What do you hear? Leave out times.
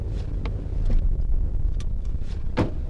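Low, steady rumble of a car heard from inside the cabin.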